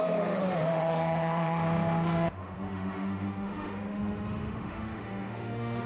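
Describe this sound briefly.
Racing cars' engines pulling hard on the circuit, several cars in turn, the engine note climbing with the revs and dropping in steps at the gear changes.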